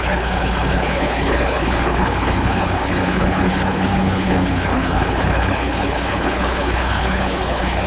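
Engine of a front-deck riding lawn mower running steadily at mowing speed, blades engaged, as it cuts grass close by.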